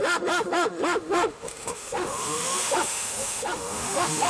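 A dog barks rapidly, about five short barks a second. Then a chainsaw runs as it cuts into a log, its engine pitch rising and falling, with the dog still barking over it.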